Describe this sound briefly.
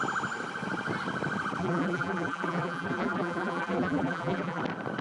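An emergency vehicle siren sounds a fast, steady warble.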